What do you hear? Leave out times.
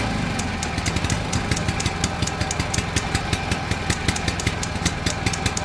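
An engine idling steadily, with a fast, even clatter of clicks over a low hum. It cuts in suddenly out of silence.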